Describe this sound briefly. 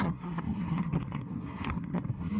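Sailing noise picked up on the mast of a historic 18-foot skiff running fast under sail: a steady low hum from the rig with frequent, irregular sharp knocks and clicks from the mast and its fittings.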